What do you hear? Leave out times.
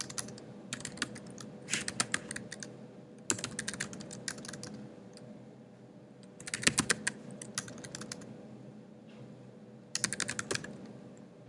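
Typing on a computer keyboard: quick runs of key clicks in about six short bursts separated by pauses, over a faint steady hum.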